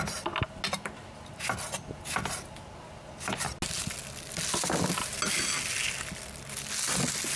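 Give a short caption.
A kitchen knife chopping vegetables on a wooden cutting board.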